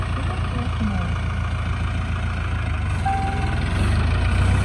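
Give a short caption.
New Holland Dabung 85 tractor's diesel engine running under load as it pushes soil with its front blade.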